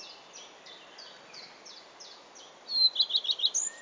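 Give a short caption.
A songbird singing.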